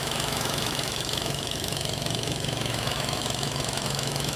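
Outboard motor of a small fishing boat running steadily as the boat pulls away from shore, with a steady high hiss behind it.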